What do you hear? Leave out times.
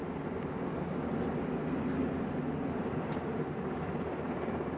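Low-flying military helicopter passing over.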